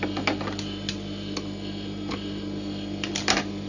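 Steady electric hum from the sewing machine's motor running idle, with scattered light clicks and taps as the seamed fabric and thread are pulled free from under the raised presser foot; the loudest few clicks come about three and a half seconds in.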